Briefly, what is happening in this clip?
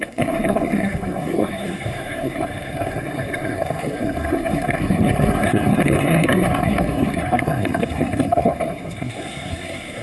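A scuba diver breathing through a regulator, heard through an underwater camera housing.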